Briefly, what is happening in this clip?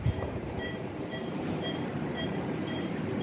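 Steady machine noise in an operating theatre.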